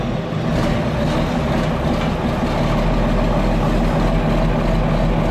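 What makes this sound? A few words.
tractor engine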